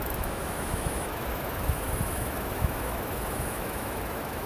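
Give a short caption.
Insects chirring high-pitched in short on-and-off spells over a steady low rumble of wind on the microphone.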